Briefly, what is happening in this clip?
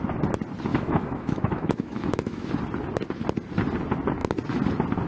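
Fireworks display.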